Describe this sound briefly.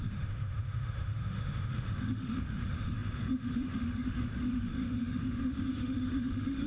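Cruiser motorcycle running at steady highway speed, its engine drone holding an even pitch over a constant low rush of wind noise.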